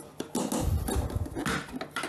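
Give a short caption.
Plastic lid latches of an Aquael Ultramax canister filter being unsnapped one after another by hand: a series of sharp plastic clicks and clacks, some in quick clusters.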